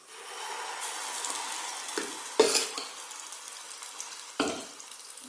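Urad-and-moong dal batter sizzling in hot oil as it is dropped in by the spoonful: a steady hiss that starts about half a second in. A steel spoon gives three sharp clinks against the steel vessels, the loudest nearly three seconds in.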